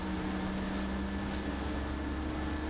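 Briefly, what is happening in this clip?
Leyland Olympian 11-metre double-decker bus's diesel engine running as the bus drives, heard from inside near the front.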